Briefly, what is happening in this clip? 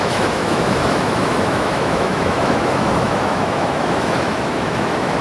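Small waves washing onto a sandy beach, a steady surf noise that swells a few times, with wind buffeting the microphone.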